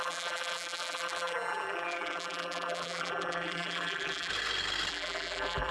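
Parkside PWBS 180 A1 wall and floor sander's 1050 W motor running with its 180 mm sanding disc spinning free, restarting at its highest speed. The whine rises for about a second as it comes up to speed, then falls steadily for several seconds as the disc slows.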